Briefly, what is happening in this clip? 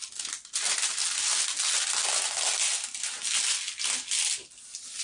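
Clear plastic packaging crinkling and the rolled diamond painting canvas with its release paper rustling as it is handled and unrolled by hand, in irregular bursts.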